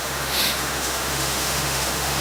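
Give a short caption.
Air bike (fan bike) fan whirring steadily as it is pedalled and pushed hard, growing slowly louder during a final sprint.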